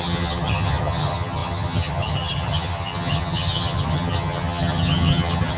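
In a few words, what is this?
horse hooves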